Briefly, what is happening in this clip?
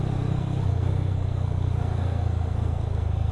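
Yamaha sport motorcycle engine running as it is ridden through city traffic, its note rising and falling with speed and gear changes, with wind rush on the microphone.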